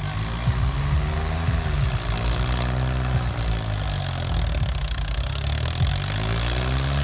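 Tractor's diesel engine running hard under load as the tractor, reared up on its rear wheels, spins on dirt; the sound rises and falls in slow swells.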